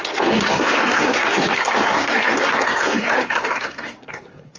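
Audience applauding at the end of a talk, the clapping dying away about four seconds in.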